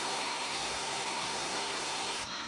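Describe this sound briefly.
Bee vacuum running steadily as its hose sucks a swarm of honeybees off a window shutter.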